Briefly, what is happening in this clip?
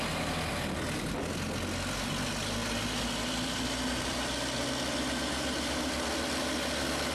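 Trailer-mounted industrial vacuum loader running steadily: a loud engine and blower drone with air rushing through the suction hose.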